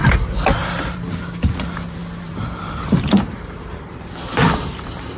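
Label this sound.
door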